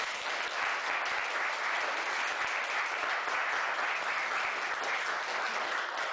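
Small group of guests applauding: dense, steady clapping that dies away near the end.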